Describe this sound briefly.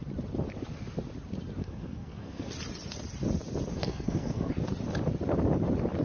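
Wind buffeting the microphone over water lapping against an inflatable boat's hull.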